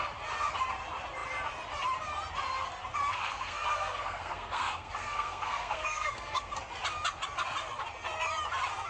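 A large flock of hens and roosters in a poultry house, clucking and calling over one another. A few sharp clicks come about halfway through and again a little later.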